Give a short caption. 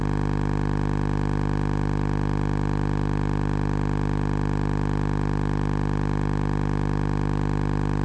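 A loud, steady hum made of several constant tones that does not change at all, with no chanting heard.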